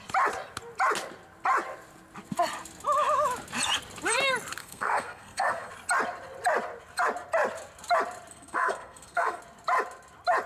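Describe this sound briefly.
A dog barks over and over at a protection helper in a blind, in an IPO bark-and-hold.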